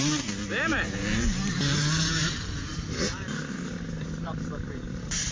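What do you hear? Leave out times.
Dirt bike engine heard from on board, revving up and down through the gears as the bike is ridden hard.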